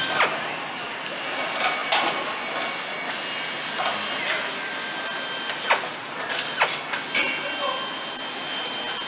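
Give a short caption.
Handheld power tool driving bolts into an engine on the assembly line.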